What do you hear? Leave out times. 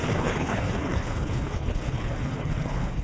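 Boeing 767-300F's twin jet engines at takeoff power, a loud steady rumble as the freighter climbs out directly overhead.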